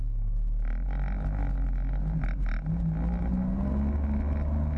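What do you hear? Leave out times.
Personal watercraft (jet ski) engine running under way at steady speed.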